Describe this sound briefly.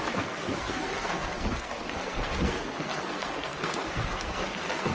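Water lapping against a fishing kayak's hull, with scattered low thumps.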